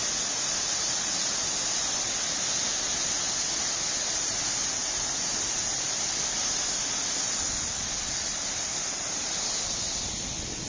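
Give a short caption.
Waterfall pouring down: a steady rush of falling water.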